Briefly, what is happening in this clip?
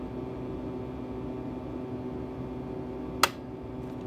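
Sharp metallic clicks from a Caracal bolt-action rifle's action and trigger being worked dry.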